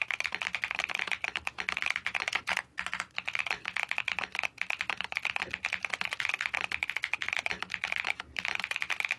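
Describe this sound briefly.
Typing sound test on a Keychron Q5 Max full-size aluminium gasket-mount mechanical keyboard with Gateron Baby Raccoon linear switches, Keychron KSA keycaps, lubed Durock V2 stabilizers and all case foam installed. A fast, continuous run of keystrokes, broken by a few brief pauses.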